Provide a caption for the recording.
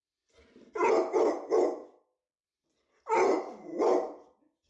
Sound effects > Animals
A dog barking and yipping. Performed by Jasper, the Judy family's dog.